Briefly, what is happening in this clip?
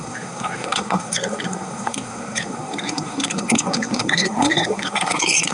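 Laminate floorboards being handled and laid on a van floor: scattered knocks and clicks as boards are set down and tapped into place.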